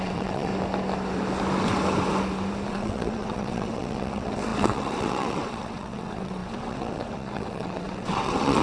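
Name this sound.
jet ski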